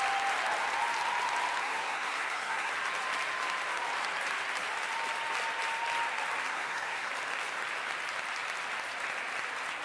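A large crowd clapping, a dense steady applause that slowly dies down.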